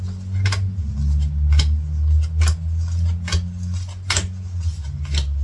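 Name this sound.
trading cards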